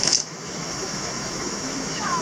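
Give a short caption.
Steady high-pitched buzz of summer cicadas, with faint distant voices and a few sharp knocks.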